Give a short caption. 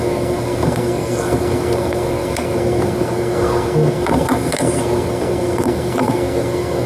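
Plastic LEGO pieces clicking and clattering as hands turn and pose a small brick-built robot. Scattered single clicks.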